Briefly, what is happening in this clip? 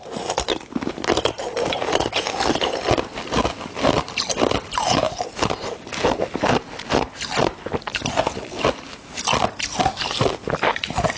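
Ice cubes bitten and crunched between the teeth close to the microphone.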